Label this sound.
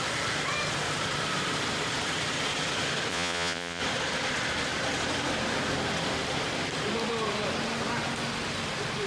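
voices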